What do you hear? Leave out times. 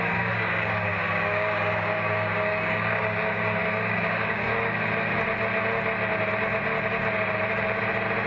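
GAUI QuadX quadcopter's electric motors and propellers whirring loudly and steadily, heard from on board the aircraft, the pitch shifting a little as the motors speed up and slow down in flight.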